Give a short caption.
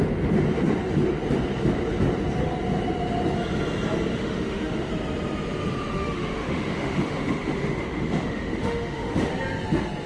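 New York City subway R160 train running past along the platform, wheels clacking over rail joints.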